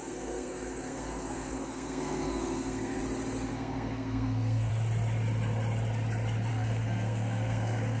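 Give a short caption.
Tractor engine running steadily from inside the cab while it pulls a forage harvester chopping a windrow of pea and barley.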